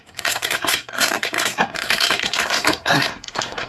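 Clear plastic bag crinkling and crackling in quick, irregular clicks as an action figure is worked out of it.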